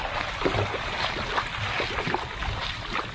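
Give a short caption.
Several people wading through ankle-deep seawater, their feet splashing and sloshing with every step in a continuous run of short splashes.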